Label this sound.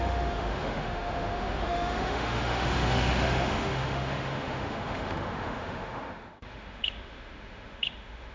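traffic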